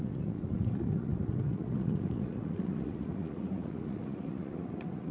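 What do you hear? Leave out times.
A car driving.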